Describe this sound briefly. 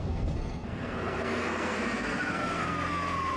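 Low rumble of a moving bus heard from inside.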